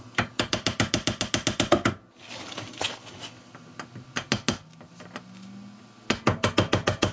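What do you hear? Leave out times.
Brass hammer striking the pressed-in studs on a Jeep Cherokee XJ's rear axle flange to drive them out.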